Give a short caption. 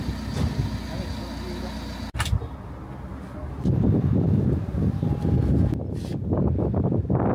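Town street sounds.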